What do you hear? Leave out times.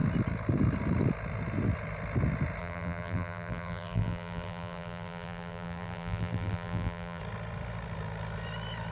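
Small crawler tractor's engine running steadily while it pulls a disc harrow across tilled soil, with irregular low gusts of wind rumbling on the microphone.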